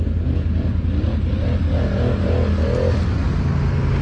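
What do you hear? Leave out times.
Quad bike (ATV) engine running.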